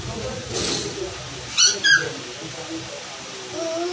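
A young child's two short, high-pitched squeals in quick succession about two seconds in, during energetic play.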